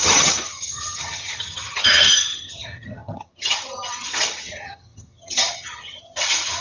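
Plastic fan blade and wire fan guard being handled, clattering and rattling irregularly against each other and the floor, with the loudest clatter about two and a half seconds in.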